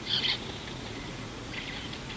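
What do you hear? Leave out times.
Wild birds chirping and calling.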